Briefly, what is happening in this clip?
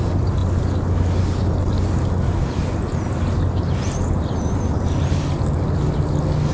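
Steady low rumble of wind on the action camera's microphone, with a few short, high bird chirps.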